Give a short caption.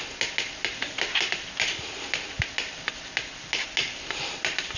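Chalk writing on a chalkboard.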